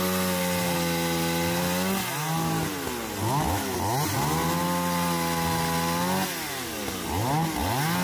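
Two-stroke chainsaw running at high revs while cutting small logs. Its pitch drops and climbs back several times as the throttle is eased and opened again.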